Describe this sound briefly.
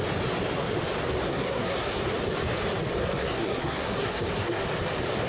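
Steady rush of surf breaking and washing over a sandy beach in the shallows, with wind on the microphone.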